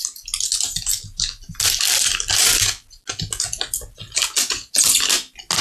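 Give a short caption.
A foil trading-card pack (2021 Panini Contenders football) being crinkled and torn open by hand: a run of short crackling rustles.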